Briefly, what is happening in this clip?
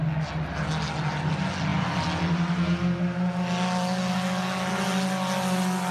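Race car engines running hard as cars lap an oval track, the pitch climbing and dropping as they accelerate and pass.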